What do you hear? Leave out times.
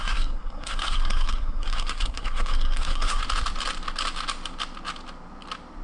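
YJ Yusu R 4x4 speed cube being turned by hand for its first turns out of the box: quick runs of plastic clicking and clacking as the layers turn.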